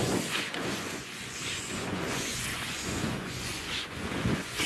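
Hunting skis crunching and swishing in loose, deep snow, one step every second or so, as a skier side-steps up a steep slope.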